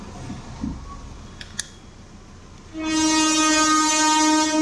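A vehicle horn sounding one long, steady blast of about two seconds, starting about three seconds in, over a low steady rumble of street traffic.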